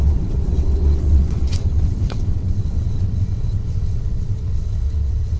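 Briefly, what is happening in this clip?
Single-turbo 2JZ-GTE straight-six of a Toyota Supra heard from inside the cabin: a steady low drone.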